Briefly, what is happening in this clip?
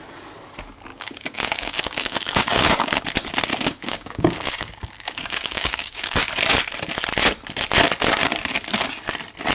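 Foil trading-card pack wrappers being torn open and crinkled by hand: an irregular crackling that swells and fades, with louder crackles several times.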